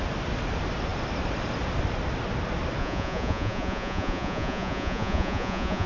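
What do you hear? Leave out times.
Steady rushing noise with an uneven low rumble and no separate events.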